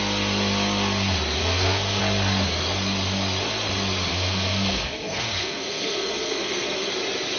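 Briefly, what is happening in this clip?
Festool dust extractor running with a steady hiss while a drill bores into the wall through an extraction hood.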